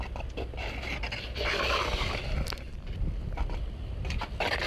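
BMX bike on a granite ledge, its metal scraping on the stone in two rasping stretches, with a single sharp knock in between. Steady wind rumble on the microphone underneath.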